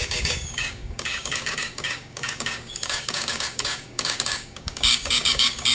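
Quick clicking of the recall button on a Western Electric 2830 key telephone, pulsing out digits on a 1A2 intercom line, mixed with short bursts of the intercom buzzer that the button turns on and off. The buzzing is strongest and most frequent near the end.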